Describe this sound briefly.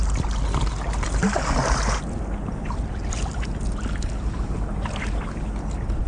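Wind rumbling on the microphone over the sound of water around an inflatable kayak on the sea.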